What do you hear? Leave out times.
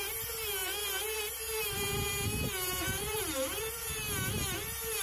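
Parkside Performance PPFBSA 12 A1 cordless brushless rotary tool cutting a thin metal bracket, about 1 to 1.5 mm thick, with a cut-off disc: a steady high motor whine with grinding, its pitch sagging and wavering as the disc is pressed into the metal. It eases off briefly a few times between cuts.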